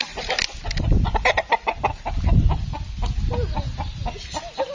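A rooster giving short, low clucks in the second half while it feeds. Before that, about a second in, there is a run of sharp clicks and a low rumble.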